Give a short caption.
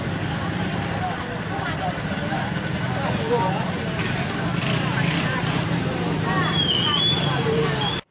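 Busy street sound: people talking in the background over the steady hum of a running motor vehicle engine.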